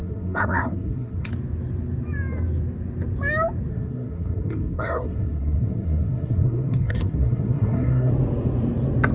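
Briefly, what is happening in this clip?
Cat meowing again and again, a dozen or so short calls that slide up or down in pitch, over a steady low background rumble with a few sharp clicks.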